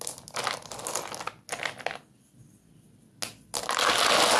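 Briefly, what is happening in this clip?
Doms white dustless school chalk sticks crunching and crumbling under hands in a heap of chalk pieces.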